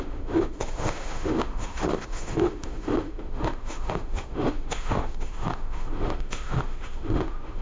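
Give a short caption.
Crushed ice being bitten and chewed close to a clip-on microphone: a dense, continuous run of sharp crunches and crackles, bite after bite.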